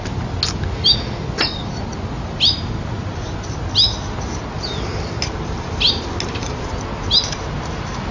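A bird chirping repeatedly in the background: short high chirps spaced about a second apart, around ten in all, with a few faint clicks.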